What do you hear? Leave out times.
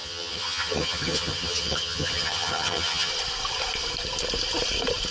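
Pool water heard from a camera held underwater: a steady gurgling, bubbling wash stirred up by a swimmer kicking, broken by scattered clicks and knocks.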